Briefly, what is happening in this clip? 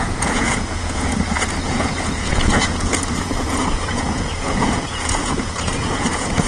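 A steer eating feed from a plastic pan, with irregular chewing and nosing sounds under a steady hiss. A few sharp knocks stand out.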